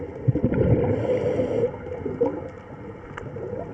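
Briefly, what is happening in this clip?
Underwater sound of a scuba diver breathing.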